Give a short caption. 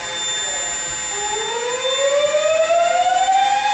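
Fire alarm evacuation tone from Gentex speaker strobes.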